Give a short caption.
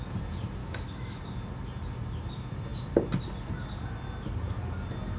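Outdoor ambience over a low, steady rumble.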